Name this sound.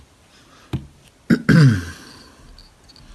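throat clearing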